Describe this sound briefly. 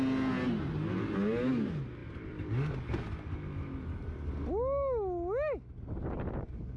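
Snowmobile engine held at high revs on a steep uphill climb, its pitch dipping and recovering several times as the throttle eases and reopens.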